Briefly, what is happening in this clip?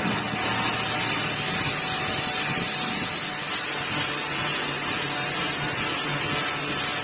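Angle grinder with a sanding disc running and sanding the steel face and edge of an axe head.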